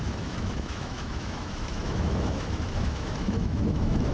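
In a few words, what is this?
thunderstorm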